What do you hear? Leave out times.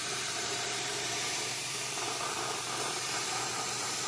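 Plasma cutter cutting through sheet steel: a loud, steady hiss of the arc and air jet.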